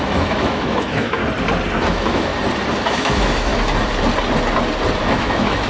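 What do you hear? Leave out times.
Rock-crushing and screening machinery running, with a continuous dense clatter of stone rattling over steel chutes and screens.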